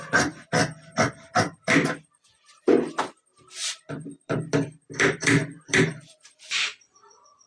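Large tailor's shears cutting through trouser cloth on a cutting table: a regular run of snips, about three a second, that breaks off briefly about one and a half seconds in, goes on, and stops near the end.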